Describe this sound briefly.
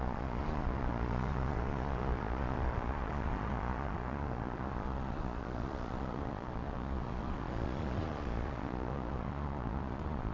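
City road traffic: a steady rush of passing cars and buses, swelling a couple of times as vehicles go by.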